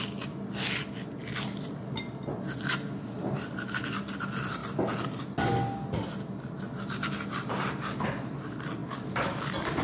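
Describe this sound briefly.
Metal vegetable corer scraping and twisting inside a peeled raw potato, hollowing it out in quick, irregular rasping strokes.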